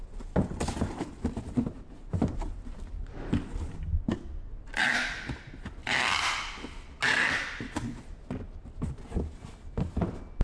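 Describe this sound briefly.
Packing tape pulled off a handheld tape dispenser in three long rips, sealing the bottom of a cardboard shipping box. Around it, cardboard and a cloth bag are handled with light knocks and thunks.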